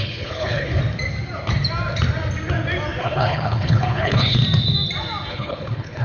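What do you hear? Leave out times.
Basketball being dribbled on a gym's wooden floor, the bounces echoing in the large hall, under shouts from players and spectators.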